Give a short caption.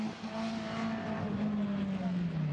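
Renault Clio rally car's engine running hard at high revs as the car passes and pulls away.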